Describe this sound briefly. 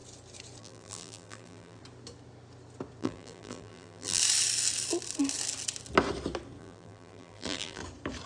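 Seasoning being added to potatoes in a frying pan, with light clicks and taps of bottles and a utensil against the pan over a faint steady hum.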